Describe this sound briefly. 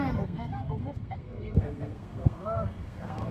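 Voices calling out over a steady low rumble of wind and road noise, heard from riding in an open-sided cart.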